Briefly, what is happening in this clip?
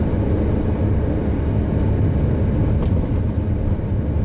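Steady road noise of a car driving on a dirt road: engine and tyres on the unpaved surface, heard from inside, with a few faint clicks or rattles.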